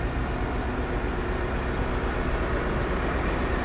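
Engine of an eight-wheeled armoured personnel carrier running steadily as it rolls slowly past, towing a coffin carriage; a low, even rumble.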